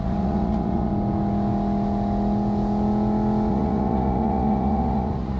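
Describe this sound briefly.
Simulated sports-car engine and exhaust sound from a phone app that follows the real car's engine speed over OBD2: steady part-throttle running.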